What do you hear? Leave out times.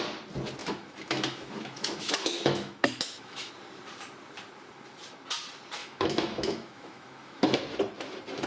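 Metal clinks and knocks of steel steering-column parts being handled and fitted together, in quick irregular clusters.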